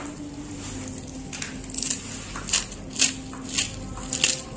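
Knife cutting through fresh bathua (lamb's quarters) greens held in the hand, without a board: short crisp snips about one every half second, starting about two seconds in.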